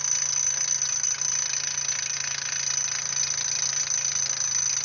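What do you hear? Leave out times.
Messer JH-70 petrol post driver running continuously, its engine and rapid hammer blows driving a steel post into the ground.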